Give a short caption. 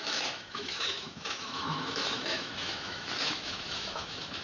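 Styrofoam sheets being handled, pressed and scraped by hand: irregular scratching, rubbing and small clicks.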